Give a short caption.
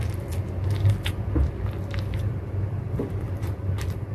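Stone pestle pressing soft cooked green eggplants against a stone mortar: soft squishing with scattered small clicks of stone on stone, over a low steady hum.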